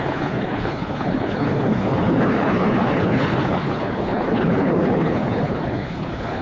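Ocean surf washing and churning over the shoreline, a steady rushing that swells about two and a half seconds in and again about four and a half seconds in.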